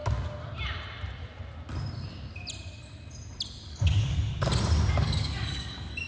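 Volleyball being struck several times in a rally (passes and sets, then a harder spike), with sneakers squeaking on the wooden court and players calling out, echoing in the sports hall.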